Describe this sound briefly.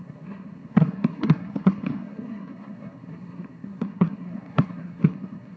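Many consumer fireworks going off.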